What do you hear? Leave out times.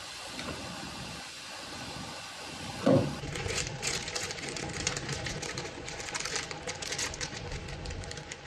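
Kitchen handling noises over ground beef frying faintly in a saucepan: scattered clicks and knocks as spices are added.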